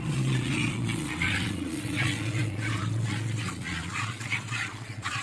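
Hand-milking: short hissing squirts of milk hitting a steel pail, roughly one or two a second. A steady low drone runs underneath.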